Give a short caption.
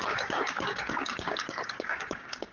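Audience applauding.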